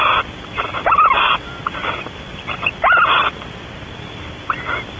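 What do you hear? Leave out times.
Barn owl pair calling in the nest cavity around mating.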